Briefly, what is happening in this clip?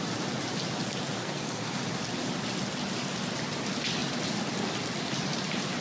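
Wet snow and rain falling onto wet pavement and gravel: a faint, even patter with scattered sharper drips.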